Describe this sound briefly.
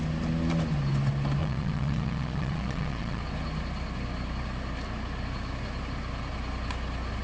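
White GMC garbage truck's diesel engine idling.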